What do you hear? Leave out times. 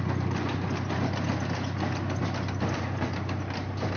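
Tractor engine running steadily.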